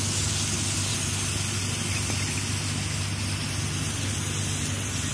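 Steady low rumble with an even hiss over it, like distant road traffic.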